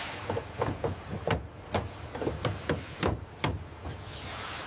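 A run of about ten sharp knocks, like hammer strikes, irregularly spaced over about three seconds, with a hiss just before them and again after.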